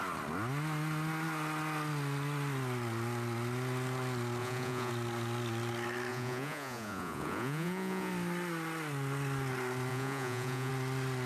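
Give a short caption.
Husqvarna 236 two-stroke chainsaw held at full throttle, cutting rounds off a small log in three long cuts, with the revs dropping briefly between cuts.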